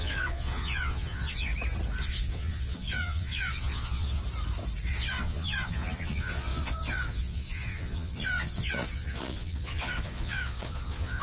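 Birds chirping: many short, quick calls that fall in pitch, over a steady low rumble, with a few sharp clicks near the end.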